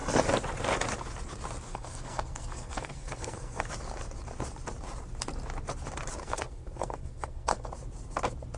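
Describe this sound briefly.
Paper sheets rustling and crinkling as they are handled and lined up in a disc-bound notebook hole punch.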